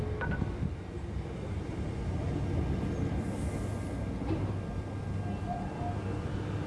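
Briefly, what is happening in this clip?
X'Trapolis electric suburban train pulling into the platform and running past at slowing speed: a steady rumble of wheels on rail.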